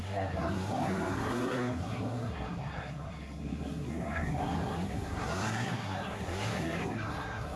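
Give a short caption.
Several small demolition-derby cars revving their engines hard, the pitch climbing and dropping again and again, with repeated crashes of metal bodies hitting each other. Crowd voices run underneath.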